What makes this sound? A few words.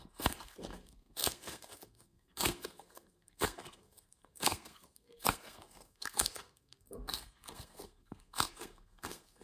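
slime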